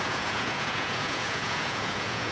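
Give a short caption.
Loaded coal hopper cars rolling past: a steady rush of steel wheels on rail.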